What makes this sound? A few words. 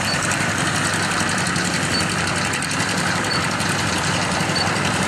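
jet engine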